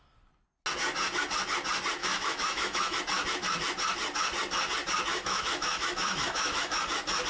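Hand hacksaw cutting through a strip of aluminium, with quick, even back-and-forth strokes in a steady rhythm. It starts abruptly about half a second in.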